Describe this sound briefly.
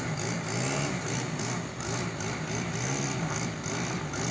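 DE6400 diesel-electric shunting locomotive running light at slow speed, its diesel engine running steadily.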